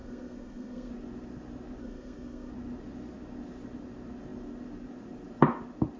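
Steady low kitchen hum, broken about five and a half seconds in by two sharp knocks half a second apart, the first the louder.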